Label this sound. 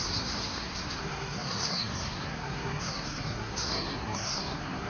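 birds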